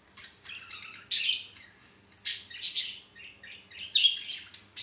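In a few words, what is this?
budgerigar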